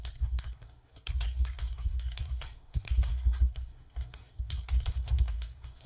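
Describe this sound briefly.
Typing on a computer keyboard: quick runs of keystroke clicks with low thuds under them, broken by short pauses.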